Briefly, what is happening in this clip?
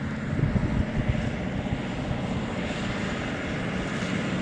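John Deere 9630 4WD tractor's 13.5-litre six-cylinder diesel engine running steadily as it pulls two scrapers, a continuous drone that grows gradually louder as the tractor comes nearer.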